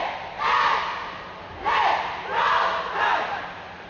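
A cheerleading squad shouting a cheer in unison: a run of about four loud shouted calls, roughly one a second.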